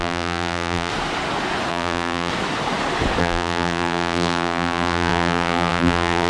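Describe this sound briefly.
Mountain stream rushing over rocks and small cascades, a steady wash of water.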